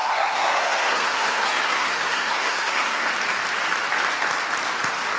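A congregation applauding, steady clapping that eases off slightly near the end.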